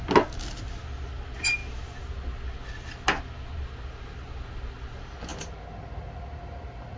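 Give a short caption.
Four short, sharp plastic clicks and knocks as sleeper-compartment fittings are handled: a plastic wastebasket, a small pull-out drawer and the slide control of a wall air vent.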